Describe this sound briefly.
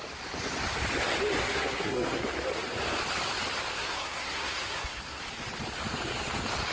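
Sea water rushing along the side of a moving ship as it cuts through the sea, with wind blowing on the microphone.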